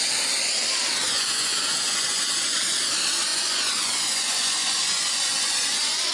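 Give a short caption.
Pressure washer spraying a car: a loud, steady hiss of the water jet that starts abruptly and wavers in tone as the spray sweeps back and forth.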